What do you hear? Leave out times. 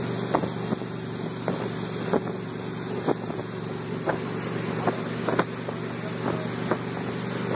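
Motorboat engine running steadily under way while towing, with the rushing of water past the hull and wake.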